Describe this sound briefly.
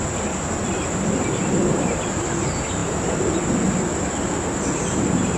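Insects trilling steadily at a high pitch.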